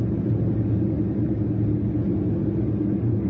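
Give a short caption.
A car being driven, its engine and road noise making a steady low rumble.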